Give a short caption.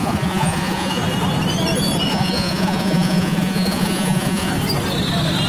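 Loud street noise of a crowd gathered beside traffic: many voices mixed with vehicle engines, with a few short high tones.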